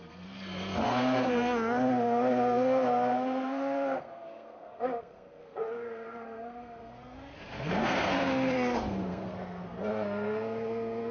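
Rally car engines at high revs under full throttle, passing one after another. The first holds a steady high note and cuts off sharply as the driver lifts about three and a half seconds in. Another rises and then falls in pitch as it goes by, and a third holds high revs near the end.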